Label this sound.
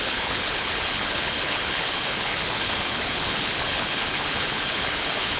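static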